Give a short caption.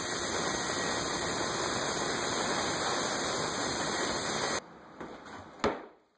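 Circular saw cutting through 1-inch subfloor along a chalk line.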